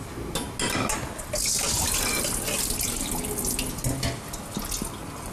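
Water running briefly, with a few light clicks and knocks around it.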